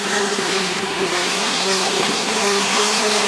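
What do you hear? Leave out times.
Off-road four-wheel-drive vehicle's engine running at a steady, even pace as it drives over sand, with a background hiss of tyre and wind noise.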